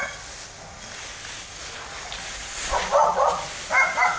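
A dog barking: one bark just after the start, then two short bouts of barks near the end.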